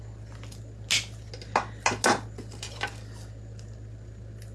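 Scissors snipping eucalyptus stems: a handful of sharp clicks in the first three seconds, the loudest a little past two seconds in.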